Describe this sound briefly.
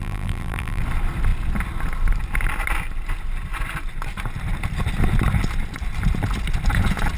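Downhill mountain bike running fast over a gravel and dirt trail: a steady rush of wind on the camera microphone and tyre noise.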